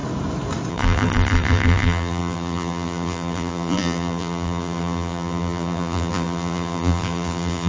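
A serving spoon rapped against a frying pan about eight times in quick succession, knocking cottage cheese off into the pan, about half a second in. A single fainter clink follows a few seconds later.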